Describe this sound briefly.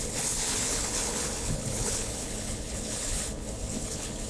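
Kitchen counter handling sounds.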